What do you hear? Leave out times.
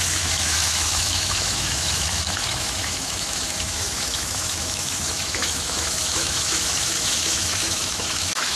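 Snakehead fish pieces sizzling in shallow oil on a flat tava pan.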